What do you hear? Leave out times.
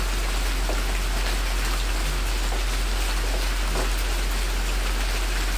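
Steady, even hiss like light rain, with a few faint scattered ticks and a constant low electrical hum underneath.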